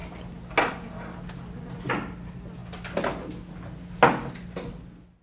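Scattered knocks and clatters from students shifting at classroom desks and chairs, about five sharp ones spread a second or so apart, over a steady low hum. The sound cuts off near the end.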